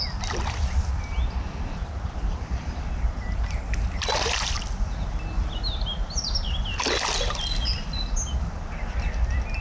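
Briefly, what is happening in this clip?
Lakeside outdoor ambience: small birds chirping here and there over a steady low wind rumble on the microphone.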